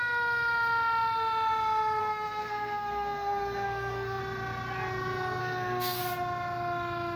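Fire truck's mechanical siren winding down, its pitch falling slowly and steadily, over a low engine rumble. A short hiss comes about six seconds in.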